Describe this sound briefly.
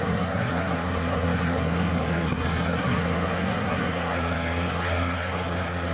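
Sonalika DI-50 RX tractor's diesel engine running steadily under load as it drives a rear rotary tiller through a flooded paddy.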